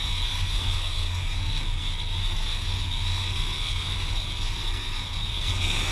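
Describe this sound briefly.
Car engine and tyre noise heard from inside the cabin.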